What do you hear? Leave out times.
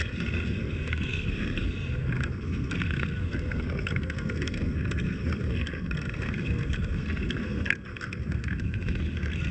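Wind buffeting the microphone of a camera moving along the road, a loud, steady low rumble, with frequent small clicks and rattles from the ride over rough pavement.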